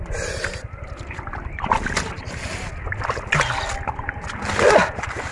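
Hands splashing and sloshing through shallow muddy water and soft mud in irregular bursts, loudest about four and a half seconds in.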